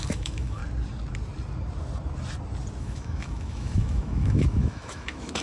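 Footsteps on the yard pavement with low rumble and clicks from a handheld phone being carried, and a louder low swell about four seconds in.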